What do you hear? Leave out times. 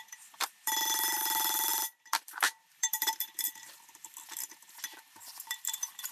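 Ratchet wrench clicking as the 12-point bolts of a two-piece BBS LM wheel are undone: a few single clicks.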